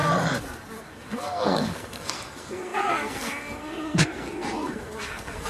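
A badly wounded man groaning and breathing raggedly, with strained, falling cries. A sharp click is heard about four seconds in.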